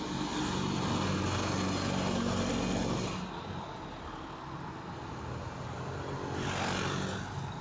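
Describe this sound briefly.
City street traffic.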